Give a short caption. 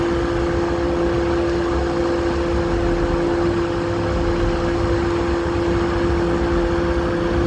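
Electric blower fan of an inflatable tube man running with a steady hum, over a low rumble.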